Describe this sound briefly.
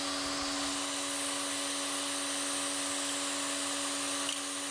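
Steady whine and hiss of small electric motors from a home-made vacuum-forming rig: a vacuum cleaner drawing a heated plastic sheet down over a lure, with a heat gun blowing.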